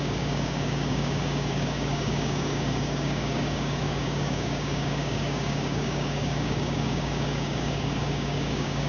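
A steady low hum over a constant hiss, with no change in level.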